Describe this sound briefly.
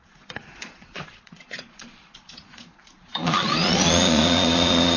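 Litheli 40V battery-powered single-stage snowblower: a few light knocks of handling.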